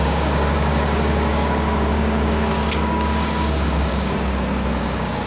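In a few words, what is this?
vehicle engine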